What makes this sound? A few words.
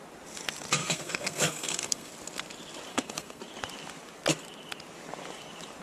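camp stove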